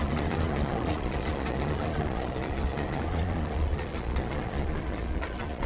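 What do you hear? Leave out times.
New York City subway train pulling into an elevated station on a steel el structure.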